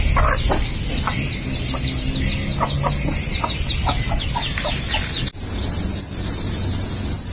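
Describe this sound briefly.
Domestic chickens clucking.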